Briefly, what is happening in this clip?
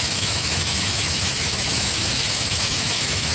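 Steady rain falling, a dense even hiss.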